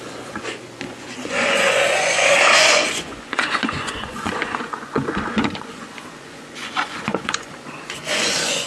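Hands handling cables and a phone on a desk: two stretches of rubbing and scraping, with scattered clicks and taps in between, as a boot cable is hooked up between an opened iPhone and a bench power supply.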